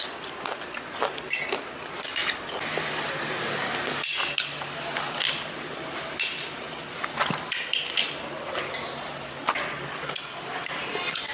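Metal spoons clinking and scraping against small ceramic bowls in irregular sharp clinks, several with a brief high ring.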